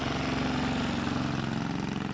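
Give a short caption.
Pre-war racing car's engine running hard as the car accelerates uphill past.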